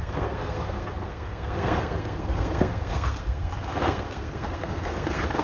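Jeep Gladiator pickup wading through a shallow creek crossing, water sloshing and splashing around its tyres over a steady low rumble, the splashing swelling a few times.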